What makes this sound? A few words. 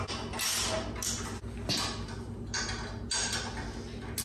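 exhaust muffler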